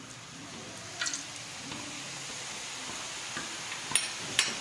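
Besan sev dough being rubbed by hand through a perforated metal jhara into hot oil, the strands frying in a steady sizzle that slowly grows louder as more dough goes in. A few sharp clicks cut through it, one about a second in and two close together near the end.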